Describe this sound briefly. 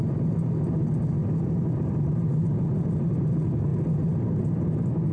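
Steady, loud low rumble and rush of a jet airliner's cabin in cruise flight, from the engines and air flowing past the fuselage.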